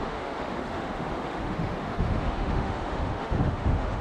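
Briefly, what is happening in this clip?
Strong wind buffeting the microphone, gusty and rumbling underneath a steady rushing noise.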